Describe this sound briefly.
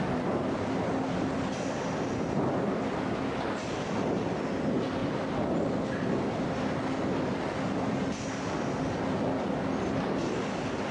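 Lumber crib stacker and its conveyors running: a steady, dense mechanical clatter with a faint hum and occasional brief high squeals.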